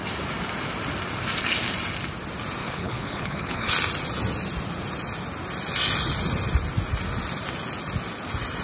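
Thin slices of meat sizzling in a hot cast-iron skillet over a wood fire, with a steady hiss that swells each time a slice is laid in or turned, loudest about three and a half and five and a half seconds in.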